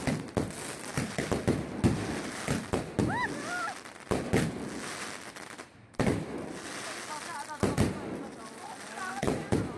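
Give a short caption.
A fireworks display going off in rapid succession: dense, repeated sharp bangs and crackling bursts, with people's voices in between.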